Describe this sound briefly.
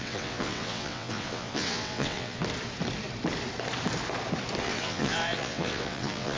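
Exhibition drill rifle being spun, tossed and caught, giving repeated sharp slaps and thuds as the rifle strikes gloved hands and body.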